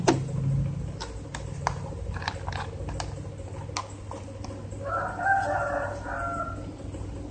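Light clicks and taps from the plastic tray and stationery being handled. About four and a half seconds in, a faint rooster crows once, for about a second and a half.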